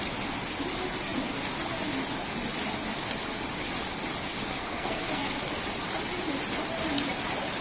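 Water splashing steadily down a stepped cascade of pebble-filled metal basins running alongside an escalator.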